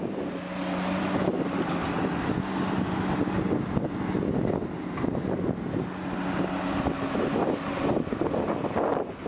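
Heavy diesel construction machinery running: dump trucks and an excavator working, a loud steady engine drone with a low hum that strengthens and fades at times.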